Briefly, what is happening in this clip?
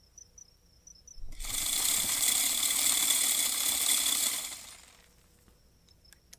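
Automatic deer feeder going off at its set time.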